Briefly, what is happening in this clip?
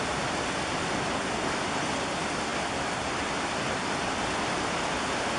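Heavy rain pouring down steadily: a dense, even hiss with no let-up.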